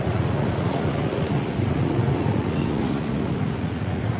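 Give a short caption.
Busy road traffic: motorcycle, car and truck engines running in a steady, dense stream at close range.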